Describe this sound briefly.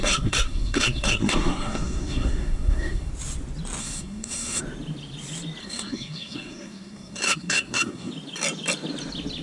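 A hardwood pointing stick and a steel pointing trowel scraping over fresh lime mortar joints and brick faces, in quick series of short rasping strokes.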